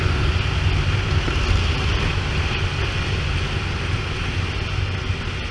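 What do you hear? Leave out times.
Suzuki Bandit 600's inline-four engine running steadily while the motorcycle cruises, with wind rushing over the bike-mounted camera's microphone.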